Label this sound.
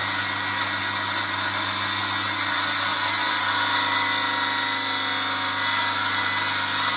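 circular saw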